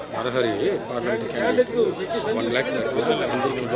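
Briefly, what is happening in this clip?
Several men talking at once: overlapping crowd chatter with no single clear voice.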